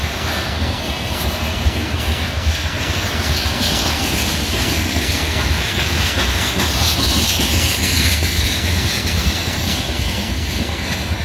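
Freight train's tank cars rolling past at close range: a steady low rumble of steel wheels on the rails.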